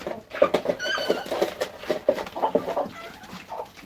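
Chickens clucking while they feed at a trough, with one short, high squawk about a second in.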